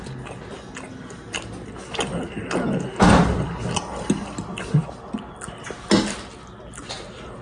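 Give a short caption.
Someone eating spaghetti close to the microphone.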